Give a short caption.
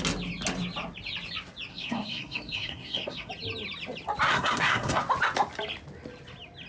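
Chickens clucking continuously, a busy run of short calls, with a few louder noisy bursts.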